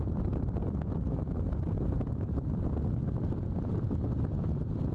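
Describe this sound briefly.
Steady rush of wind over the microphone while riding a Honda Gold Wing motorcycle at road speed, with the bike's engine running underneath.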